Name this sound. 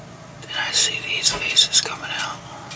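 whisper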